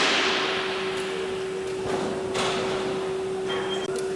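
Workshop sounds: a steady machine hum, with a sudden rush of hiss at the start that fades over about a second, then a few scattered knocks and short rubbing strokes.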